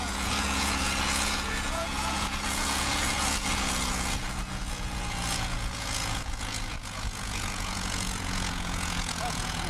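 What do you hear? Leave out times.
Large diesel tractor engine running.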